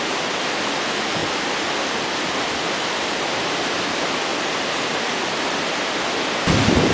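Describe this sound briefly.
Steady rushing hiss of falling water from a waterfall.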